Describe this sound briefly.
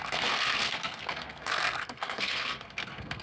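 Clams being washed by hand in a metal pot of water: their shells clatter and rattle against one another and the pot in repeated surges, with water sloshing.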